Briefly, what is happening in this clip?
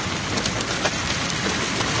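Heavy rain beating on a car's body and windscreen, heard from inside the car.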